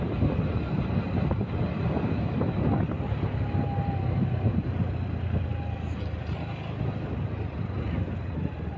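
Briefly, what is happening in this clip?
Motorcycle being ridden along at a steady pace: the engine running with wind and road noise, no change in pace through the stretch.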